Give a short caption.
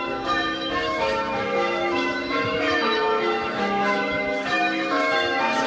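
Church bells being rung in changes.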